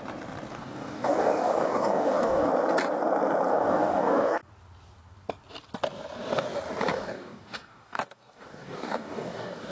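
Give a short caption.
Skateboard wheels rolling over concrete and pavement, with sharp clacks of the board hitting the ground, across several cut-together clips.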